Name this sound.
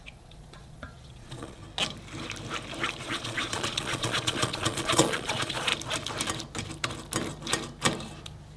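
cooking sauce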